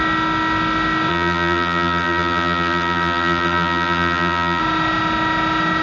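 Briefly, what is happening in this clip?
Steady electric-machine hum with several constant whining tones that never change pitch, from the Monarch 10EE lathe's drive running while the spindle is stopped.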